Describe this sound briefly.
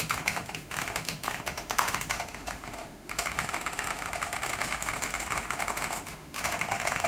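Continuous fast typing on an SGI Granite mechanical keyboard with linearized orange Alps switches, a stock steel plate and thick PBT keycaps: a dense clatter of keystrokes with a few brief pauses.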